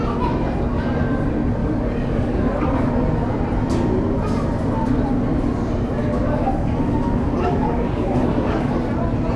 Portal Guerrero, Centro, Centro, Gto., Mexico - En las mesas de la parte de afuera de la nevería Santa Clara zona peatonal.
At the tables outside the Santa Clara ice cream parlor pedestrian zone.
I made this recording on july 25th, 2022, at 13:43 p.m.
I used a Tascam DR-05X with its built-in microphones and a Tascam WS-11 windshield.
Original Recording:
Type: Stereo
Esta grabación la hice el 25 de julio 2022 a las 13:43 horas.